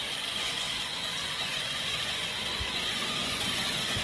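Electric drive motors of a small homemade RC truck running at low throttle, a steady high whine as it drives across a tile floor. Two soft low thumps in the second half.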